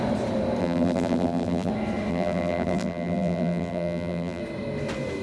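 Inside an Sm5 (Stadler FLIRT) electric commuter train as it slows for a station: the traction motors' whine falls steadily in pitch over the rumble of the wheels on the track.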